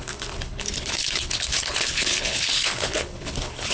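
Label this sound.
foil wrapper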